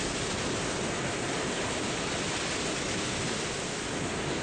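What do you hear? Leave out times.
Ocean surf.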